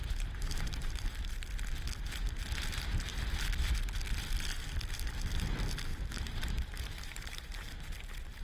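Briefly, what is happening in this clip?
Strong blizzard wind buffeting a GoPro's microphone.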